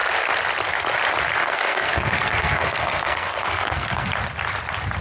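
Audience applauding: a crowd clapping, dense and steady, dying away near the end.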